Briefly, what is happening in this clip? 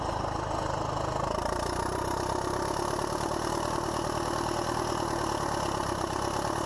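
Caterpillar D7E bulldozer's diesel engine running steadily close up while the dozer pushes a blade-load of dirt.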